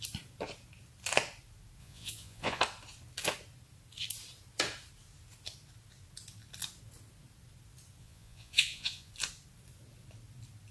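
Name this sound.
adhesive foam dots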